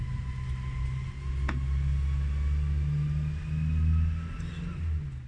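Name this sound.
vehicle engine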